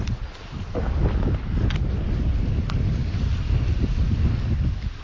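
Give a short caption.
Wind buffeting the microphone of an action camera, a heavy low rumble surging in gusts, over the wash of the sea.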